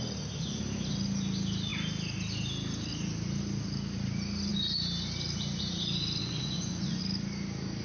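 Plantation ambience: a steady high-pitched insect drone with scattered bird chirps and calls, over a low steady hum.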